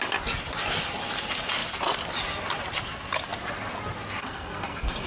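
Scattered light clicks and knocks of a plastic engine-oil bottle being handled and moved.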